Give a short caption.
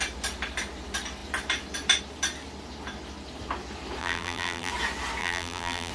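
Metal spoon stirring and clinking against a pot while garlic sizzles in hot oil.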